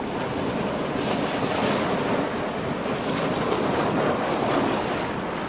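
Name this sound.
ocean waves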